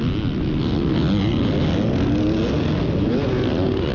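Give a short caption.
450-class motocross bike's engine running hard at race pace, heard onboard from the rider's camera, its revs rising and falling steadily with throttle and gear changes.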